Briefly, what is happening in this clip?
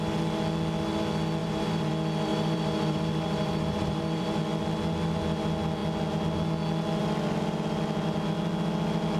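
DJI Phantom II quadcopter's motors and propellers buzzing loudly, heard from the camera on the drone itself. The pitch is steady.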